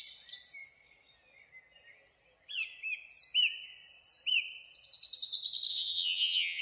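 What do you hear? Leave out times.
Small birds chirping and singing with high-pitched chirps and fast trills.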